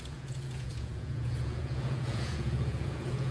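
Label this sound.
motor vehicle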